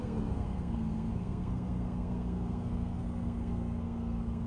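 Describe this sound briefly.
2002 Chevrolet Camaro SS's 5.7L LS1 V8 running through a Flowmaster exhaust while driven. Its pitch falls and rises several times as it revs and shifts.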